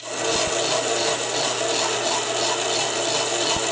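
Vintage Japanese Crystal electric toy sewing machine running, its small motor and needle mechanism making a steady mechanical rattle over a low hum. It starts suddenly just after the beginning.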